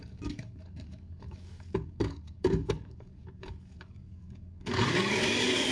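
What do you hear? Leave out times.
Scattered clicks and knocks of kitchen handling.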